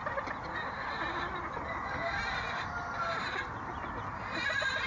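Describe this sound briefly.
A flock of brown Leghorn chickens clucking.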